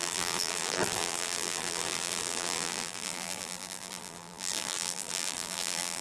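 Rustling of a padded nylon jacket being put on and handled, with one sharp knock about half a second in and a few light clicks near the end.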